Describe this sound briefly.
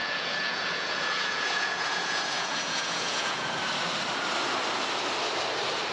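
Lufthansa Boeing 747-400 on landing approach, its four General Electric CF6-80C2 turbofans running with a loud jet noise and a high whine.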